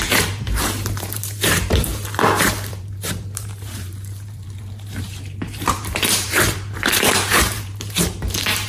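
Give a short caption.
Thick clay slime being squished, poked and stretched by hand: sticky crackling and popping in irregular clusters, with quieter pauses between handfuls.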